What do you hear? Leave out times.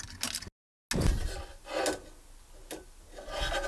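Metal mounting clips being snapped by hand onto aluminium LED-strip profile rails: irregular sharp clicks and light knocks, with scraping and rubbing of metal on metal between them.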